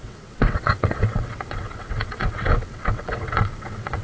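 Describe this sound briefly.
Handling noise on an action camera's case.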